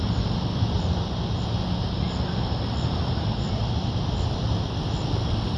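Outdoor ambience: a steady low rumble with a faint high insect chirp repeating about every three-quarters of a second.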